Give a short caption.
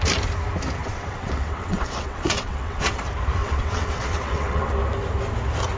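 Cutting torch burning through steel flat bar: a steady low rush with scattered sharp pops and crackles.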